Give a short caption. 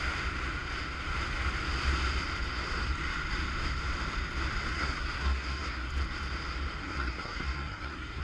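Wind buffeting a GoPro action camera's microphone while moving downhill, a heavy steady rumble, with a constant hiss of sliding over snow underneath.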